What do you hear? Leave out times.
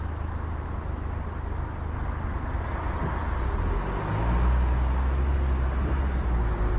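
Car engine and tyre noise heard from inside the moving car.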